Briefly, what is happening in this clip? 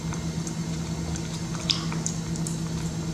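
Small wet clicks and smacks of a baby macaque chewing food from a plastic spoon.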